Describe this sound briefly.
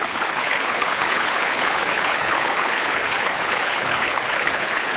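A few soft knocks.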